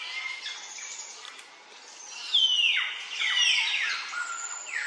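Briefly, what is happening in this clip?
Birds calling.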